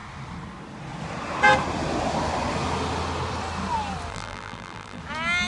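A passing vehicle gives one short, sharp horn toot about one and a half seconds in, its engine and road noise swelling and fading as it goes by.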